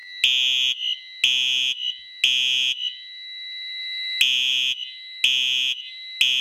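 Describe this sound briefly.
Fire alarm horns sounding in the temporal-three evacuation pattern.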